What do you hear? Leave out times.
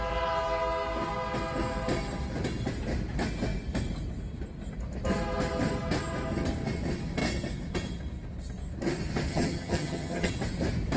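Union Pacific freight train rolling past close by.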